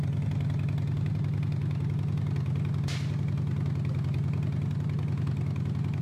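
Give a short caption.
2012 Harley-Davidson Dyna Fat Bob's air-cooled V-twin, breathing through aftermarket Akrapovic exhausts, idling steadily.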